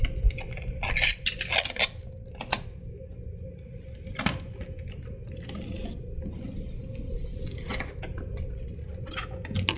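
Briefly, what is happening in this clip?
House-wrap seam tape being pulled off its roll in short rasping strips, three of them louder.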